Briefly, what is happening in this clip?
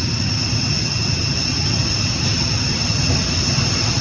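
Steady outdoor background noise: a constant low rumble with a thin, unchanging high-pitched drone over it.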